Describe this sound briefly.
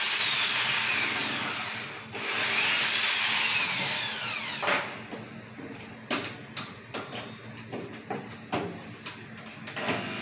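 Corded electric hand drill drilling into an iron window grille.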